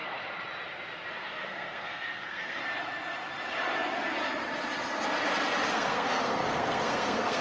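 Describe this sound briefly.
Airbus A320-214's CFM56 turbofan engines on landing approach, passing low overhead.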